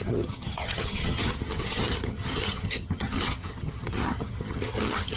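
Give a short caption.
Shaved ice being chewed close to a clip-on microphone: a fast, irregular run of crisp crunches that goes on throughout.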